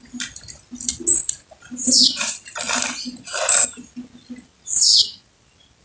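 Flaked corn meal (flocão) poured into an aluminium couscous steamer pot, heard as several short rustling bursts.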